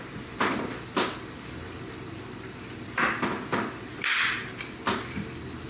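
A man chewing a mouthful of taco: a series of about seven short mouth and breath sounds, the loudest a little past the middle.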